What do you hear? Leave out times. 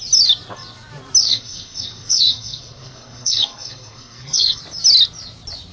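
A Lombok kecial (white-eye) calls repeatedly as a masteran lure call.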